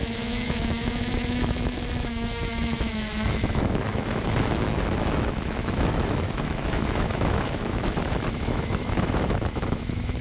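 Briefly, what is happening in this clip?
Quadcopter drone's propellers humming at a steady pitch, with wind rushing over the microphone.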